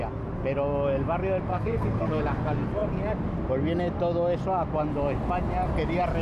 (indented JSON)
{
  "title": "Adelfas, Madrid, Madrid, Spain - Pacífico Puente Abierto - Transecto - 03 - Calle Seco con Avda. Ciudad de Barcelona",
  "date": "2016-04-07 19:00:00",
  "description": "Pacífico Puente Abierto - Transecto - Calle Seco con Avda. Ciudad de Barcelona",
  "latitude": "40.40",
  "longitude": "-3.67",
  "altitude": "612",
  "timezone": "Europe/Madrid"
}